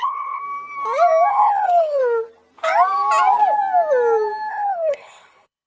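Several canines howling together in two long bouts, the second starting just under halfway through; the overlapping voices slide down in pitch as each bout ends.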